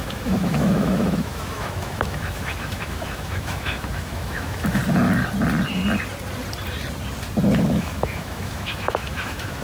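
A cat growling low over shared food, in three short bouts, one near the start, one about four and a half seconds in and one near seven and a half seconds in. A sharp click about one and a half seconds in.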